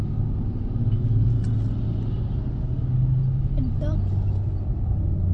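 Car engine idling at a standstill, heard from inside the cabin as a steady low hum.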